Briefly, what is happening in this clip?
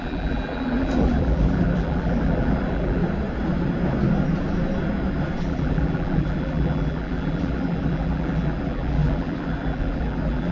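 Vario LF2+ low-floor tram running under way.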